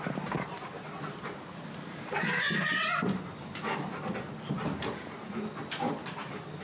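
A German Shepherd and a cat tussling on a wooden floor: scattered knocks and scuffles of paws, with one short whining call from the dog lasting about a second, about two and a half seconds in.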